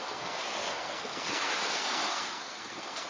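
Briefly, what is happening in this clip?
Small waves breaking and washing up onto a pebbly beach.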